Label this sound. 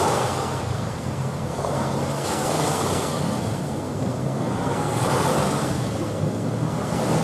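waves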